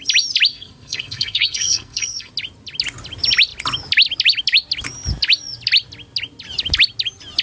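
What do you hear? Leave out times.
A caged ciblek (prinia) singing persistently.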